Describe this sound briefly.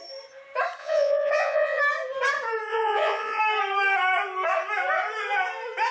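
Siberian huskies howling together: several long, overlapping howls at different pitches that glide up and down.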